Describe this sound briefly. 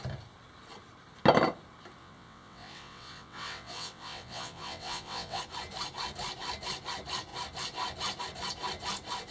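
Hacksaw cutting a rusty metal pipe by hand. A few scattered taps and one sharp knock come first.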